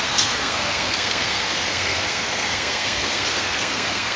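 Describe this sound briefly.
Steady, even hiss like rain or heavy background noise.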